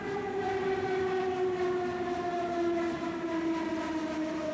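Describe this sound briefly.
Berlin S-Bahn class 485 electric train's traction motors whining over the rumble of the wheels. The whine is a chord of tones that falls steadily in pitch as the train slows into a station.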